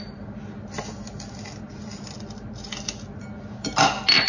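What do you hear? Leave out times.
Small ceramic ramekins clinking and tapping against a ceramic mixing bowl as spices are tipped out of them.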